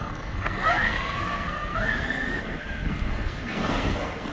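Wind buffeting the microphone and tyre rumble from a moving e-bike on asphalt. Through the first half a faint wavering whine rises and falls, and it returns briefly near the end.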